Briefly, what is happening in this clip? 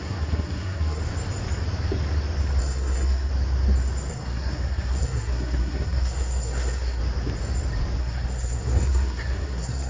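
A steady low outdoor rumble.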